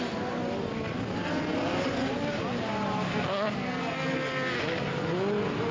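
Several VW Beetle autocross cars racing together, their air-cooled flat-four engines revving up and down over one another as they accelerate and lift off on the dirt.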